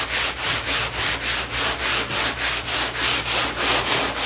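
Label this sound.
sanding board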